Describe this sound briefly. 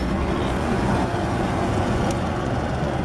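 Diesel engine of a Sakai pneumatic-tyred road roller running steadily with a low hum as the roller compacts fresh asphalt.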